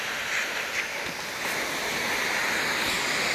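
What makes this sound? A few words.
surf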